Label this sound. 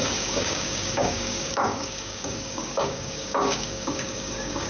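frying pan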